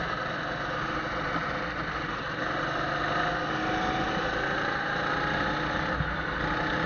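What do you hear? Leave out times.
Go-kart engine heard from on board the kart at speed, its pitch rising under acceleration and falling off as the throttle eases.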